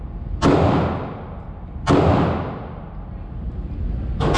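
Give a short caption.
Slow, deliberate aimed fire from a Glock 19X 9mm pistol.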